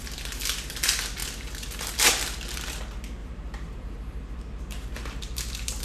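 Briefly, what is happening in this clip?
Foil wrappers of Panini Score football card packs crinkling and being ripped open by hand.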